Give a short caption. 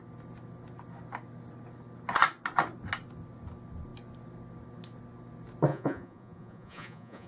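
Steel parts of a Norinco SKS rifle clicking and knocking as it is field-stripped by hand: the bolt carrier and bolt are slid out of the receiver and set down on a towel-covered table. The knocks are scattered.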